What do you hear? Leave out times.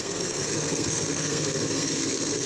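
Domestic sewing machine stitching a corner seam in two runs.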